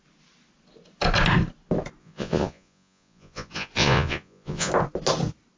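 Brass cartridges being handled on a wooden display board: a series of short knocks and thunks, loudest about three and a half seconds in, with a light metallic clink about four and a half seconds in.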